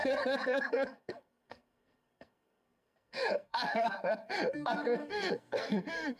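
A man laughing in wordless outbursts: a short burst, a pause, then a longer run of laughter.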